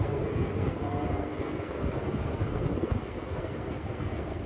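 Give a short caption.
Small waves washing onto a sandy beach, with wind rumbling on the microphone.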